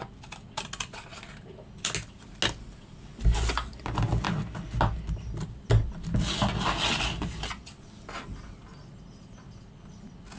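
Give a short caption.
Scissors snipping through card, trimming strips by hand in short cuts.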